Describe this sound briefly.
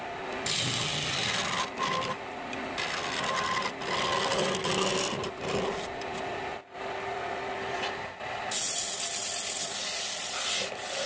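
Homemade wood lathe running while a hand gouge scrapes out the inside of the spinning wooden piece: a loud rasping scrape with frequent small tool catches over the motor's steady hum.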